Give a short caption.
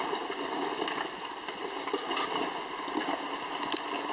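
Suzuki Jimny 4WD crawling slowly down a loose rocky track: its engine running low under the rough crunch of tyres over stones, with a few sharp knocks of rocks under the wheels.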